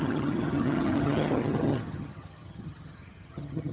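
Motorcycle engine running under throttle while riding, then dropping away sharply about halfway through as the throttle is closed, leaving a much quieter engine and a few faint knocks.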